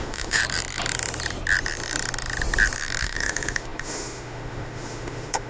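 Baitcasting fishing reel being cranked, a rapid run of irregular mechanical clicks for about four seconds as line is wound in, then a single click near the end.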